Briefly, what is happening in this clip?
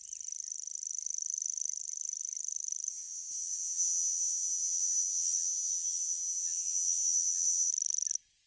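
Common grasshopper warbler (Locustella naevia) reeling: a high-pitched, unbroken trill given in separate reels. There are two short reels.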